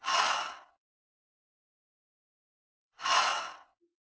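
A woman pronouncing the voiceless English /h/ sound on its own, twice: two breathy exhaled "hhh" sounds, each under a second, about three seconds apart.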